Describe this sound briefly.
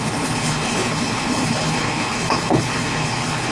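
Steady hum of a powered-on Ender 3 Pro 3D printer's fans, with a faint steady whine, and three pairs of short clicks as the printer's LCD control knob is pressed and released.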